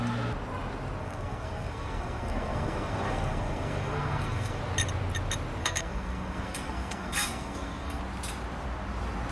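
Steady low background hum with a few light clicks and clinks of forks and spoons against ceramic bowls and plates as people eat.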